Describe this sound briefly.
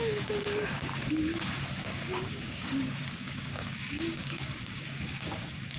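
Steady chorus of crickets, a continuous high ringing drone.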